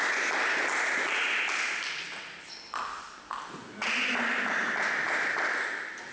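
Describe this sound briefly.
Table tennis rallies: the orange ball clicking back and forth off the rackets and the table in quick runs of sharp ticks.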